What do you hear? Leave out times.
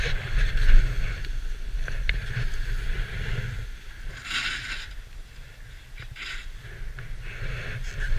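Snowboard sliding and carving over snow, its edge scraping and hissing in surges as it turns, with wind rumbling on the camera microphone.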